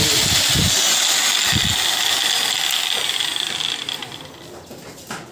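Angle grinder motor running at full speed on its newly fitted switch, then switched off and winding down, fading out about four seconds in. A couple of low knocks sound in the first two seconds.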